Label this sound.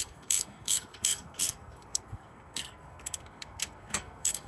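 ratchet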